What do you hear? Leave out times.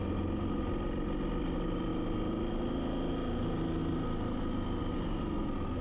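Vehicle engine running steadily while driving, its pitch slowly rising and falling as the revs change.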